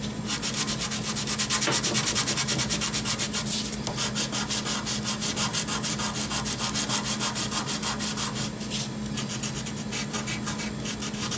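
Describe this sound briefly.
Wax crayon rubbing on paper in quick, steady back-and-forth colouring strokes.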